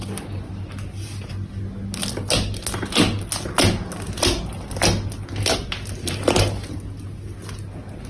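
A run of about eight sharp crackling clicks, roughly one every half second, from slime and balloon materials being handled and worked.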